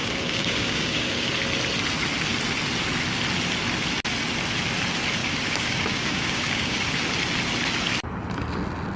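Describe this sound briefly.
Pond spray fountain: a water jet shooting up and splashing steadily back onto the water surface with a constant hiss.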